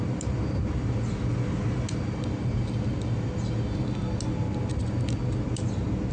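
A handful of sharp metallic clicks as Caperlan fishing pliers work a steel split ring through the crimped edge of a crown bottle cap, over a steady low background rumble.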